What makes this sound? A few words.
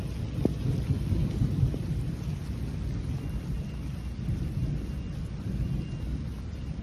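wind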